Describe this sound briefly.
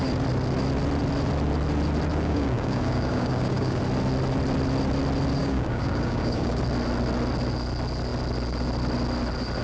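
BMW R1150GS Adventure's boxer twin engine running as the motorcycle is ridden, its pitch stepping up and down with throttle and gear changes, over wind noise.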